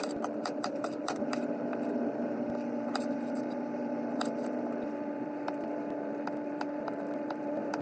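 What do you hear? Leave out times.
Chef's knife cutting red onion, red bell pepper and feta on a wooden cutting board.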